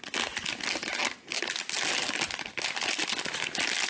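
Foil blind-bag wrapper crinkling and crackling as hands work it open, with a brief lull about one and a half seconds in.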